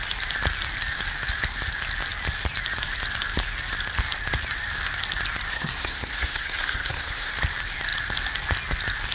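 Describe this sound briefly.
An egg frying in a pan: a steady sizzle made of many tiny crackles and pops from the bubbling white, over a constant hiss.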